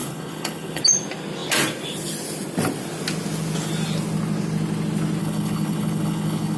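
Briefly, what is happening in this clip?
A few sharp clicks and a knock from the balcony door being handled.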